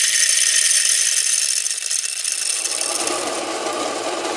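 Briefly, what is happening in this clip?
Rushing, rattling noise.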